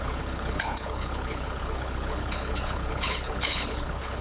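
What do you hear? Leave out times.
Kubota compact loader tractor's diesel engine idling steadily, with a few metallic clinks from a tow chain being handled.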